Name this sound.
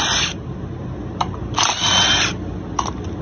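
cordless driver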